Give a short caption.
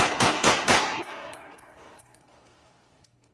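A shot timer's short start beep.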